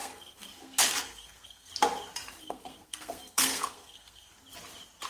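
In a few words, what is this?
spoon and pan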